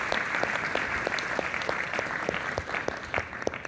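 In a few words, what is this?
applause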